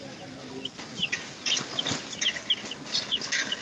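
Baby chicks peeping: many short, high chirps, few at first, then coming quickly one after another through the second half.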